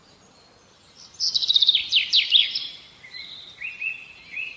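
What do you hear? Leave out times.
Birdsong.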